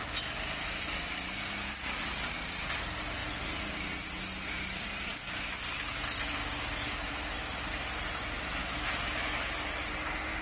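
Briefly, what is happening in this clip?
Diesel engines of a Hyundai excavator and a concrete mixer truck running steadily, the engine note rising and falling in places as the excavator works. Gravel is poured from the excavator bucket into the mixer's hopper.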